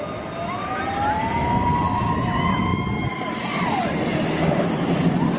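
Big Thunder Mountain Railroad mine train coaster running on its track, its wheels squealing on the curves in long, slowly rising and falling whines. Under the squeal is the rumble of the cars, which grows louder about one and a half seconds in.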